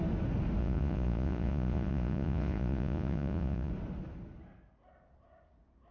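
Loud, steady roar of an aircraft in flight, heavy in the low end, fading out between about four and five seconds in.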